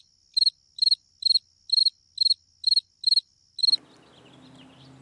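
Cricket chirping in an even rhythm, about two chirps a second, over a thin high steady tone. It cuts off suddenly about three and a half seconds in, leaving a faint steady hum.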